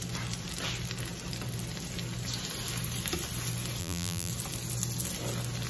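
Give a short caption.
Egg omelette sizzling gently in a nonstick frying pan, a soft, steady crackle over a low continuous hum.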